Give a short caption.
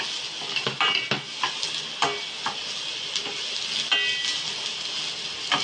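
Chopped onion sizzling in hot oil in a stainless steel pan, with a wooden spatula stirring and knocking against the pan at irregular intervals, some knocks briefly ringing.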